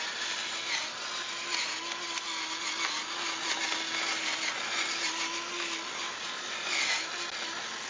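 Battery-powered electric pepper mill running steadily, its small motor whining as it grinds peppercorns.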